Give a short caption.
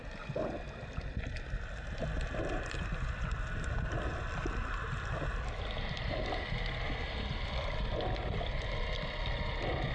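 Underwater sound picked up by a camera in the sea: a steady low rumble of moving water with scattered small knocks and bubble pops.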